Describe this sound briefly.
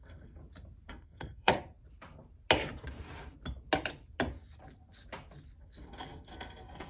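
Metal pliers clicking and tapping against small nails and taut twine on a wooden board as the twine is pushed down, a scatter of sharp irregular clicks. Between them, short stretches of a hand rubbing over the twine and wood.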